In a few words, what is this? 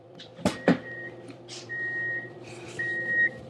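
car chime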